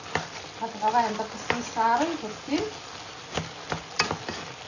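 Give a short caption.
Minced meat sizzling as it fries in a pan, stirred with a wooden spoon that knocks and scrapes against the pan with repeated sharp clicks.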